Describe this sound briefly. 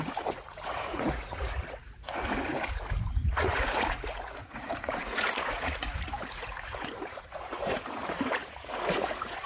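Irregular splashing and sloshing of shallow, muddy paddy water as hands grope and churn through it among the rice plants while feeling for fish.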